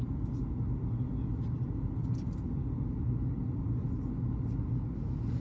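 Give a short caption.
Steady low drone inside a Boeing 737 cabin during the descent to landing: engine and airflow noise heard from a window seat, with no changes in pitch or level.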